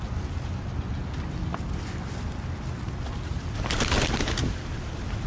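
A brief flurry of pigeon wingbeats about four seconds in, over a steady low rumble of wind on the microphone.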